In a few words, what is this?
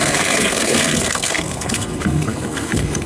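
pouring water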